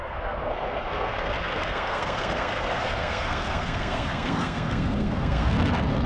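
F-16 fighter jet's engine noise as the jet passes and banks overhead: a steady rushing roar that slowly grows louder, with a deep rumble building near the end.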